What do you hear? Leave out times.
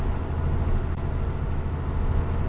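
Kenworth road train's diesel engine running steadily at highway cruise: a constant low drone with road noise, unchanging throughout.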